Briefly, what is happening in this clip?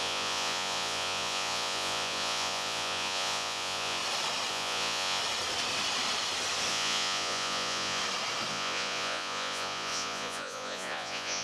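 A JR Freight DD200 diesel-electric locomotive passes at speed, hauling a long train of Koki 107 container wagons. The wheels run over the rails with a steady, loud rolling noise as wagon after wagon goes by.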